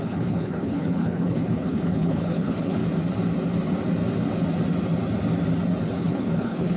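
Gas forge burner running with a steady, loud rush and a low hum; it cuts off suddenly near the end.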